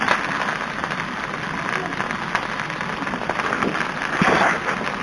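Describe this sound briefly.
Beaten egg cooking on banana leaves in an oiled wok, a faint steady sizzle, while a spoon stirs it with light scraping and clicking over the leaves.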